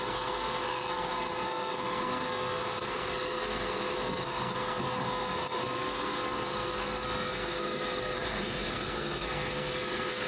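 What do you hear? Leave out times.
Milling machine spindle running with a steady whine as it cuts an aluminium part under flood coolant.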